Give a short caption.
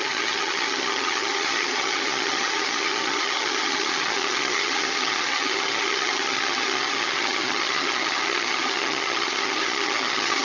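Small electric water-heating machine running as its water heats toward the boil: a steady hiss with a faint hum under it.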